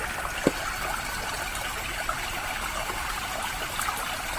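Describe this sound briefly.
Shallow forest stream trickling steadily over rocks, with a few brief clicks from handling.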